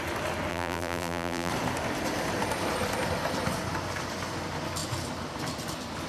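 G scale model train running past close by on brass track: a steady motor whir with light, irregular clicking of the wheels on the rails, easing off a little near the end as the cars move away.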